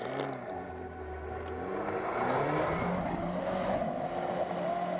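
Lada Niva's four-cylinder engine revving hard under load as it churns through deep mud. The pitch dips and rises twice in the first two seconds, then climbs and holds high, over a steady wash of noise from the spinning wheels and mud.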